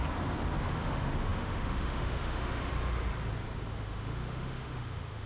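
A road vehicle passing close by: a low engine and tyre rumble that swells and then fades away.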